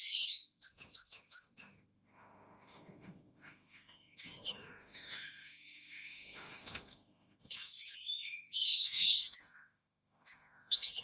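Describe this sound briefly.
Kemade songbird calling.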